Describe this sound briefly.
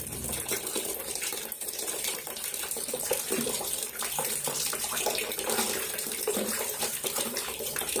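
A duck bathing in a plastic tub of water, splashing continuously as it dips and shakes in it.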